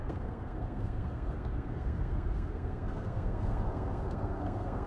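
Steady road traffic noise from a busy multi-lane street, a continuous low rumble without a single close pass-by.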